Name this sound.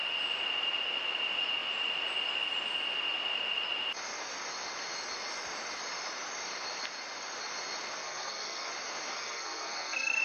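insects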